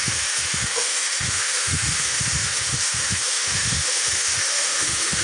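Chicken barbecue pieces sizzling on an electric tabletop grill pan: a steady frying hiss, with an uneven low rumble underneath.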